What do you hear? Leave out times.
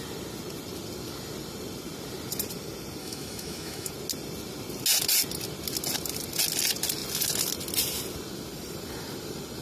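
Plastic wrapper of a dry sausage being torn open by hand.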